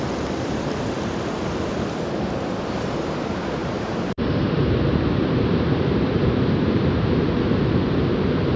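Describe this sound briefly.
Steady rushing of fast-flowing river water.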